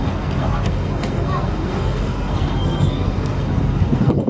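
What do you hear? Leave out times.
Freight cars rolling past on the rails.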